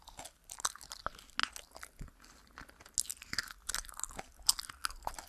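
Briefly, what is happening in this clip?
Close-miked chewing of Halloween jelly candies: many quick, irregular clicks and crunches of the mouth working the jelly, right at a binaural microphone.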